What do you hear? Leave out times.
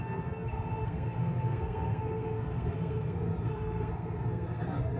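Dubai Metro train running at speed, heard from inside the carriage: a steady rumble from the wheels on the track with a constant whine of several held tones from the drive.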